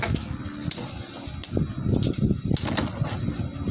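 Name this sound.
spinning tops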